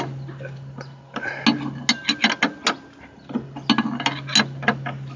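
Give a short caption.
Hand ratchet wrench clicking in quick runs, with metal tool clinks, as nuts are tightened on a new lower ball joint. A steady low hum sits underneath.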